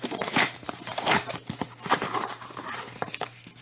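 A paper card pack being torn open by hand, with two louder rips about half a second and just over a second in, then softer crinkling and rustling of the wrapper that dies away near the end.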